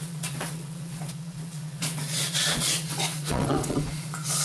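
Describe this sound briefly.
Kitchen sounds.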